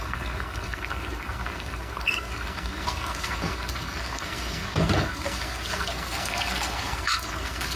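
Tomato-sauce chicken stew with potatoes and yellow bell pepper simmering in a pan on a gas burner, a steady bubbling hiss. A sharp knock comes about four and a half seconds in, and a few light clicks near the end.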